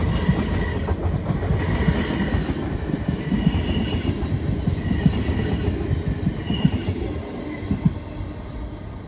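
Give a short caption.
NS DDZ double-decker electric train approaching and passing close, with wheels rumbling on the rails and intermittent high wheel squeal.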